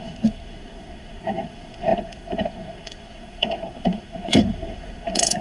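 Metal hand wrenches being handled and fitted at a car battery terminal: scattered light clicks and taps, one sharp metallic clink about four seconds in, and brief metal-on-metal rattles near the end.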